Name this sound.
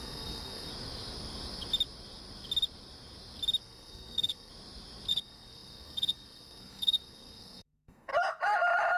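rooster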